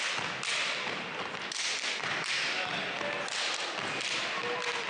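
A step team stepping on a gym's hardwood floor: sharp stomps and claps struck in unison about once a second, each ringing briefly in the gym's echo.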